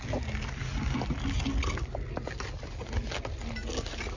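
Scattered light clicks and scrapes of rock and quartz crystal being handled with gloved hands as a quartz cluster is pulled from a pocket, over a steady low rumble.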